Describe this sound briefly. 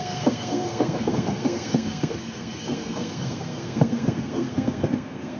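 An electric-hauled passenger train rolls past close by. The wheels click and knock over rail joints, with some wheel squeal.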